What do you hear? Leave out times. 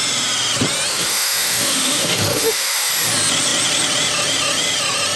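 Makita brushless drill driver running under load as it bores a half-inch bit through a wooden 4x4. The motor whine runs throughout, dipping and recovering in pitch as the bit bites.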